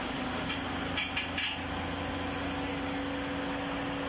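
A steady low hum with hiss, and a few faint clinks or knocks about a second in.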